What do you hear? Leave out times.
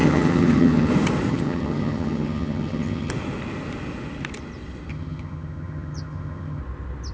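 Freight train passing. First a double-stack container train rolls by close up with loud rolling wheel noise.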